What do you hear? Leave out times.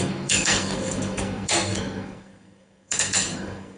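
Light, irregular clicks and taps of a steel spoon against small plastic dishes and a plastic bowl as sugar and salt are spooned into curd, with two short stretches of silence.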